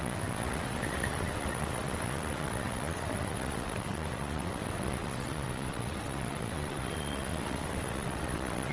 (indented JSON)
{
  "title": "paris, arc de triomphe, traffic",
  "date": "2009-12-12 13:27:00",
  "description": "afternoon traffic surrounding the monument with occassional whistles of a police man\ninternational cityscapes - topographic field recordings and social ambiences",
  "latitude": "48.87",
  "longitude": "2.30",
  "altitude": "70",
  "timezone": "Europe/Berlin"
}